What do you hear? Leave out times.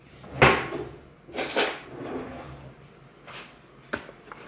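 Crinkly foil bag being handled and rustled in several irregular bursts, with a few light knocks of kitchen things against each other.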